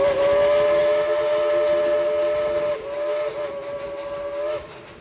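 Steam whistle of the Dollywood Express steam locomotive No. 192 sounding one long blast of several notes together, about five seconds, a little quieter in its last couple of seconds before cutting off.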